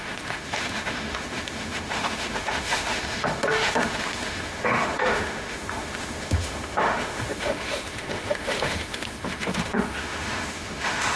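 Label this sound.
aluminium foil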